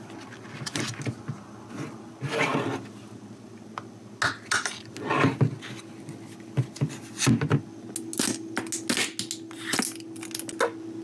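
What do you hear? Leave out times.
Plastic squeeze bottle of mayonnaise being handled.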